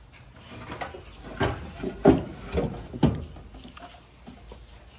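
A few sharp metal clunks and knocks, about four in quick succession around the middle, with a light scrape or two, as heavy engine parts are handled and bumped in the engine bay of a 5.7 Hemi V8 during a camshaft swap.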